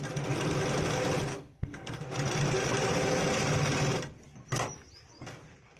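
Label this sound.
sewing machine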